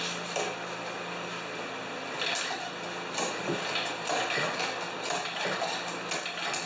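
Light metallic clinks and knocks with short scraping sounds, roughly once a second, as the snowblower's starter rope and handlebar parts are handled.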